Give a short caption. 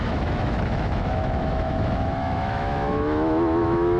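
The 1000 cc motorcycle engine of a Pacemaker K7 bike-engined racing car driven hard, with rushing wind and road noise in the open cockpit.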